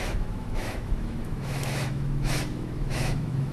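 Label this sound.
noodle slurping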